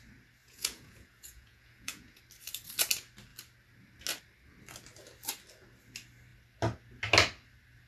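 Scattered short clicks and rustles of hands peeling and handling a strip of tape on the laptop's screen parts, with two louder clicks near the end.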